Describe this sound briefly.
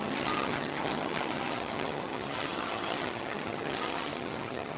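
Freight train cars rolling past close by: a steady rumble of steel wheels on rail, broken by irregular clicks as the wheels cross the rail joints.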